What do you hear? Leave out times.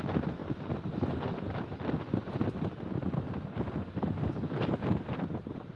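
Steady wind rushing and buffeting the microphone aboard a moving motorboat, with the boat's running noise mixed in beneath.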